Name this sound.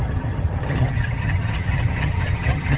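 diesel locomotive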